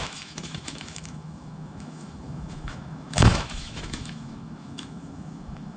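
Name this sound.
air pistol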